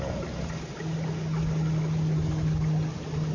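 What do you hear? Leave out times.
Mountain stream water running over rocks, a steady rush.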